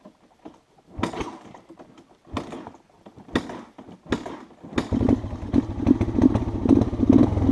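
A few sharp knocks and clatters, then, about four and a half seconds in, a vehicle engine starts running, low and steady with a fast, even pulse.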